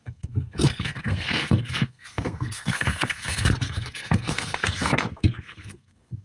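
Crinkly rustling and handling noise close to the microphone, dense with small clicks and crackles, running for about five seconds before it stops.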